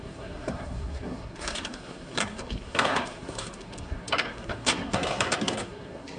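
Stainless-steel body of a Tentipi Eldfell Pro tent stove being handled and set down on paving stones: irregular metallic clanks, knocks and scrapes.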